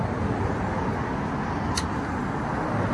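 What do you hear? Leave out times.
KTM 890 Duke R's parallel-twin engine running at idle.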